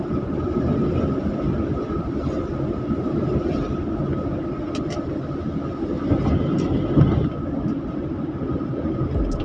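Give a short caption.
Steady rumble of a vehicle driving along a road, with a faint steady high whine and a few light clicks.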